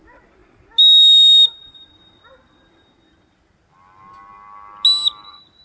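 A handler's dog whistle blown twice: one long, steady, shrill blast about half a second in, then a short blast about four seconds later. Just before the second blast comes a fainter held call.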